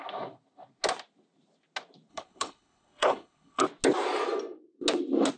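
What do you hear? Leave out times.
Small magnetic balls clicking and snapping together one by one in an irregular run of sharp clicks.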